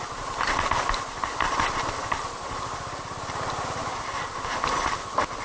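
A TVS Apache RTR 200's single-cylinder engine runs at low speed on a rough, stony dirt track. Sharp knocks and rattles come from the bike jolting over rocks, in a cluster about half a second in and again near the end.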